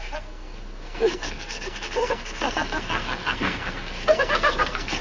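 A group of men hooting, hollering and laughing without clear words. It starts about a second in, with many voices overlapping.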